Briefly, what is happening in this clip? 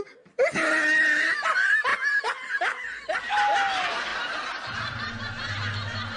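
Loud laughter.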